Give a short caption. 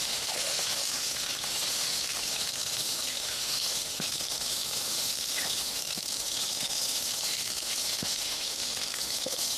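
Water running steadily from a hose tap and splashing.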